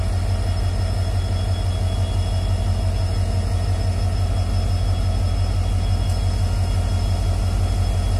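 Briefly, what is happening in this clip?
Indian Railways diesel locomotive engine running with a loud, deep, pulsing throb.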